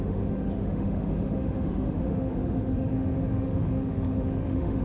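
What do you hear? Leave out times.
Semi truck's diesel engine and road noise droning steadily inside the cab while driving on a highway.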